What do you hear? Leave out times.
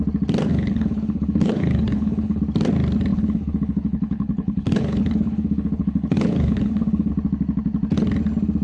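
Honda NX650 Dominator's single-cylinder four-stroke engine running through an SC Project aftermarket silencer. It idles steadily.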